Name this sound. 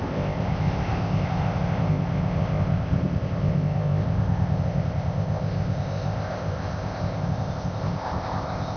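combine harvester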